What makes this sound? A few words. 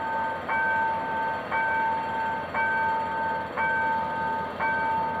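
crossing bell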